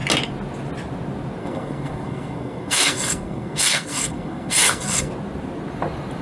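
Hand air blower puffing air at a camera lens element to blow dust off it. There is one short puff just after the start, then three strong puffs about a second apart, each followed by a softer second hiss.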